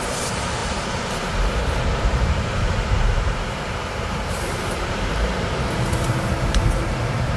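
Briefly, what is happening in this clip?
Steady low rumble of road and engine noise inside the cabin of a 2023 Jeep Grand Cherokee with a 2-litre engine, cruising on the highway.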